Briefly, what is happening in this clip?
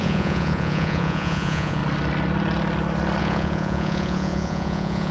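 Yak-52 aerobatic trainer's nine-cylinder radial engine and propeller droning overhead during a display.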